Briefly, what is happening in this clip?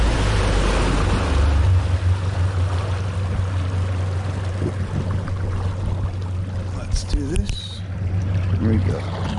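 Mercury Pro XS 115 four-stroke outboard running at speed, with hull and water rushing.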